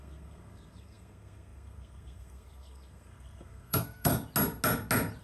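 Five quick hammer blows, about three a second, driving a toothed hole-saw bit into the end grain of a wooden block, followed by one softer knock.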